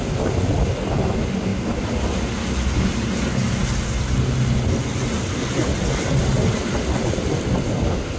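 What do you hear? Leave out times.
Wind buffeting the microphone aboard a fishing boat underway in rough sea, an uneven rumble mixed with the rush of choppy waves and the low hum of the boat's engine.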